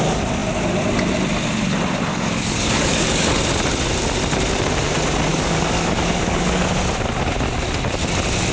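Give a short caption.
Racing kart engine running hard at full throttle, heard onboard.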